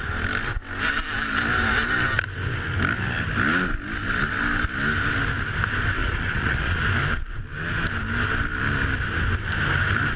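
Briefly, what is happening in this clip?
Motocross bike's engine, heard from a camera mounted on the bike, running hard and revving up and down through gear changes and brief throttle-offs.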